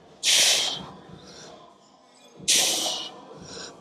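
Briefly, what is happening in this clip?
A man breathing out forcefully with each rep of a seated dumbbell lateral raise.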